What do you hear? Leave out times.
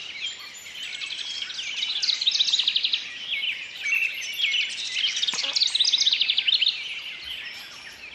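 Dawn chorus of many songbirds singing at once: overlapping rapid trills and chirps that swell and fade, with faint thin high notes above them.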